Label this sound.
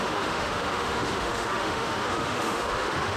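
stream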